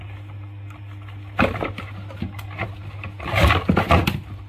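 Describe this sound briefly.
Two baby macaques scuffling in a plastic toy dump truck: four short bursts of scuffling and knocking.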